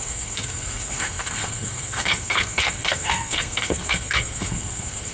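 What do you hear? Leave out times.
A spoon clicking and tapping against a bowl in clusters while beaten egg is stirred, over the steady high chirring of crickets.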